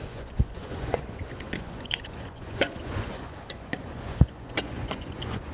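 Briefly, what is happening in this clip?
Ratchet wire strainer being cranked with a steel handle to tension fence wire: irregular metallic clicks and clinks from the ratchet and handle.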